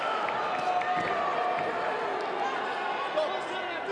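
Arena crowd in a large hall, many voices shouting and calling at once during a kickboxing bout, with steady loudness throughout.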